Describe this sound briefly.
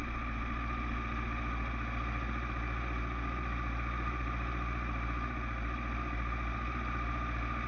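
Motorcycle engine idling steadily, heard close up from a camera mounted on the bike itself.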